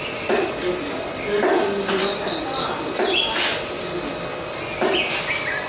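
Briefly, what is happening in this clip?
Crickets chirping in a steady, fast pulsed trill.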